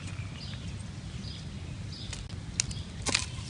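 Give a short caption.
A few light clicks.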